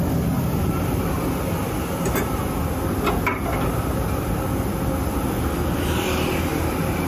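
A steady low rumble, with a couple of light clicks of a ladle a little past one and a half and three seconds in as mung bean batter is scooped and poured onto a griddle, and a soft scrape near the end as the batter is spread thin with a metal spreader.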